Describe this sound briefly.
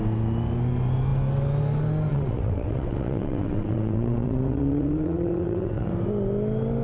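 Motorcycle engine heard from the rider's seat, accelerating away through the gears.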